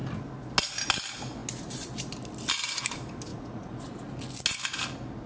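Coins and metal paper clips clinking against a glass food container, in three short bursts about a second apart.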